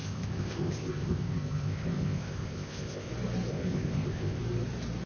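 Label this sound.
engine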